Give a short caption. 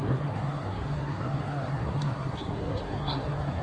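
Hatching chick peeping.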